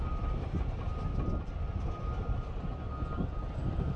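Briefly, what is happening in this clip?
Heavy tracked construction machinery running with a deep, steady rumble, while a backup alarm beeps in a regular on-off pattern through most of it.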